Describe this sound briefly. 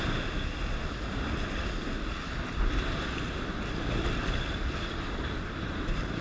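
Water rushing and splashing along the hulls of a Dart 18 catamaran sailing fast through chop, with wind buffeting the microphone.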